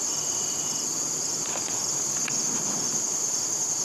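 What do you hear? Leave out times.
Steady high-pitched chorus of crickets.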